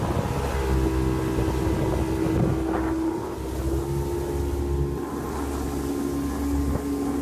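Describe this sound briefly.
Engine of a High Caliber Customs boat running steadily under way.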